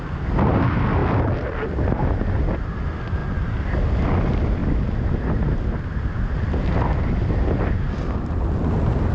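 Airflow buffeting a helmet camera's microphone during parachute canopy flight: a loud, gusty wind rush that swells and eases about once a second.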